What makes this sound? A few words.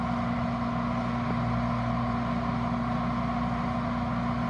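skid steer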